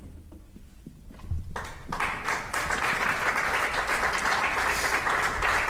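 The last held note of the piece dies away, and after a short hush an audience starts applauding about one and a half seconds in, the clapping continuing steadily.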